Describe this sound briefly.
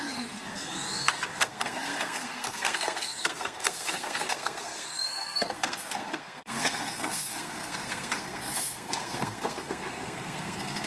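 Rear-loading garbage truck running, its hydraulics whining while a cart is tipped into the hopper.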